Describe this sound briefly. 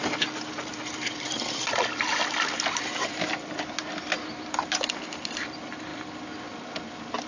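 Electric trolling motor humming faintly and steadily on low.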